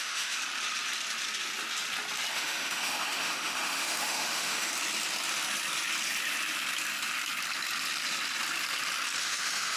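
Tomy Plarail DD51 battery-powered toy locomotive running on its plastic track: a steady whir of the small motor and gearbox with fine fast clicking. It gets louder for a moment near the end as it passes close by.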